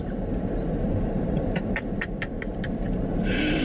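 Steady rumble of a car's engine and air conditioning heard inside the cabin, with a quick run of sharp clicks about halfway through and a short hiss near the end.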